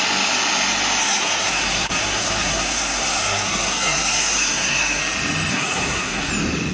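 Inexpensive Harbor Freight corded dual-action polisher running with 1500-grit sandpaper, wet-sanding paint: a steady motor whine over the scrub of the pad on the wet surface, with one click about one and a half seconds in. Near the end the motor's pitch starts to drop as it winds down.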